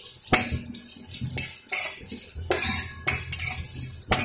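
Metal spatula scraping and clinking against a metal kadhai in irregular strokes, stirring whole spices (fenugreek, fennel, nigella, ajwain, cumin) and dried red chillies as they fry.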